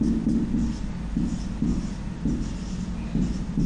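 Marker pen writing on a whiteboard: a run of short, separate strokes as capital letters are drawn one after another.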